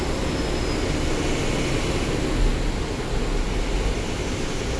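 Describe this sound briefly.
Interior sound of a New Flyer city bus in motion: a steady low engine drone and road rumble.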